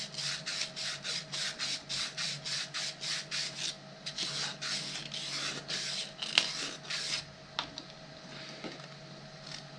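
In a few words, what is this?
hand smoothing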